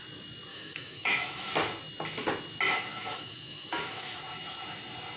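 Wooden spatula stirring whole spices in hot oil in a non-stick frying pan: a string of irregular light knocks and scrapes of wood against the pan.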